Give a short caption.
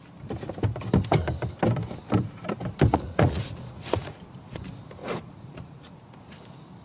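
Handling noise of gear being moved and set down on a small boat.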